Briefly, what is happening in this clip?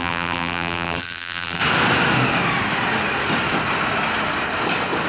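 Garbage truck at work.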